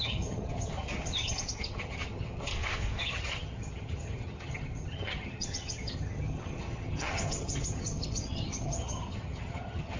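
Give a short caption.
Rabbits chewing cabbage leaves: irregular crisp crunching clicks.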